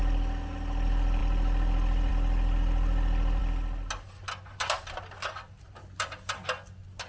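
John Deere 1025R compact tractor's three-cylinder diesel engine idling steadily. It stops about three and a half seconds in, giving way to a series of light clicks and knocks.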